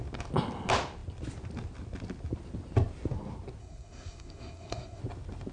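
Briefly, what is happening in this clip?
A bradawl being pressed and twisted into a wooden baseboard, making pilot holes for a point motor's screws: scattered faint crunching scrapes and a few sharp clicks.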